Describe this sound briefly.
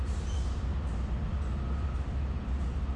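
Diesel-electric locomotive engine idling in an enclosed shop: a loud, steady low rumble with a faint steady hum above it.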